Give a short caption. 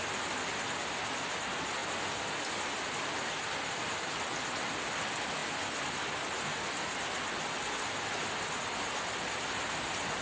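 Steady, even hiss of background noise with no distinct events.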